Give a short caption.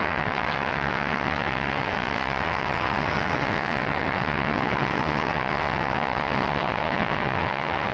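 Steady city traffic noise, an even rush with no distinct vehicles or events standing out.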